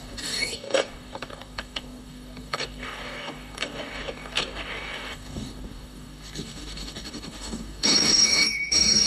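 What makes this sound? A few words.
telephone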